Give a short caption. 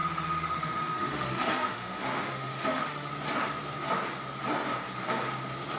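Casagrande rotary bored-pile drilling rig at work.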